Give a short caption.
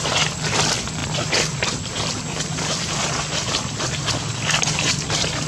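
Footsteps crunching and rustling through dry fallen leaves on grass, in short irregular crackles, over a steady low hum.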